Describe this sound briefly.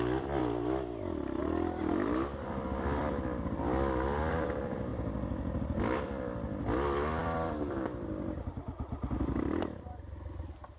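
Honda CRF 250F dirt bike's single-cylinder four-stroke engine revving up and down over and over.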